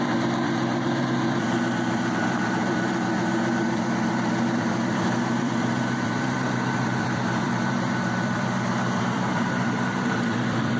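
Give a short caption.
1996 Jeep Grand Cherokee's engine idling steadily.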